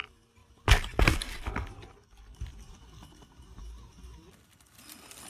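Radio-controlled Axial SCX10 rock crawler tipping over onto its side among rocks and logs: sharp clattering knocks of its plastic body and roll cage right at the start and again about half a second in, then fainter rattling and scraping.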